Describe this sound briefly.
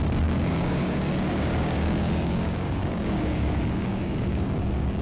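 Two drag cars, a Plymouth station wagon and a Chevrolet Camaro, launching from the starting line at full throttle and accelerating away down the strip.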